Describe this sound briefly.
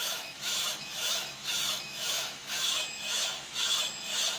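Inkjet printer printing on ceramic mugs held in a rotary attachment.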